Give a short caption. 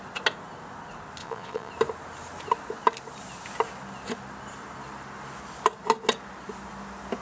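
Metal engine side casing of a Yamaha RS125 DX being worked onto the engine by hand: irregular light clicks and knocks of metal on metal, some in quick pairs, as it is seated over its new gasket.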